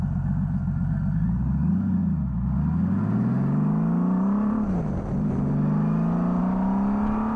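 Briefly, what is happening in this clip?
Honda Valkyrie F6C's liquid-cooled 1500cc flat-six engine running under way, heard from the rider's seat.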